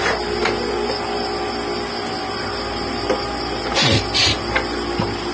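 Hands handling the plastic mechanism of an opened Epson L3110 inkjet printer: faint clicks about half a second in, then two short, louder knocks or scrapes about four seconds in, over a steady background hum.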